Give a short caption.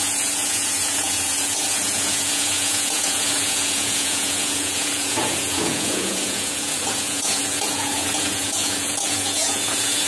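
Chopped tomato and onion sizzling in hot oil in a metal kadai while a flat metal spatula stirs them, scraping and tapping against the pan.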